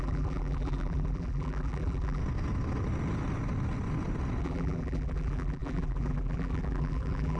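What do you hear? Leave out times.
Royal Enfield Continental GT 650's 648 cc parallel-twin engine running under way.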